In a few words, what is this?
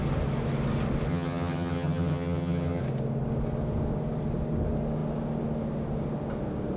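engine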